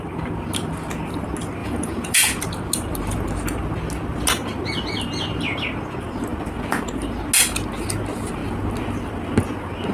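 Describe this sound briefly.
Short, sharp sucking slurps as cooked river snails are sucked out of their shells one at a time, about a dozen spread irregularly.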